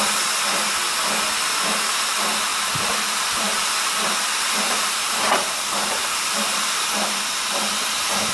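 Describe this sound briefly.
1918 Henschel 0-4-0 narrow-gauge tank steam locomotive hissing steam steadily.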